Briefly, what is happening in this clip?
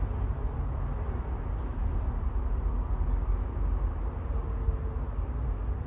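Strong wind buffeting the microphone in a gusty low rumble, over a steady hum of distant city traffic.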